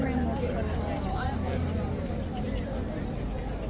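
Chatter of people talking, with a low steady rumble underneath.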